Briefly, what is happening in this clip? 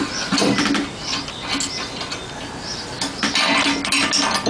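Metal clicks and scrapes of a spanner working the nut on a threaded stud, drawing a greased seal into the steel bearing housing of a swinging arm.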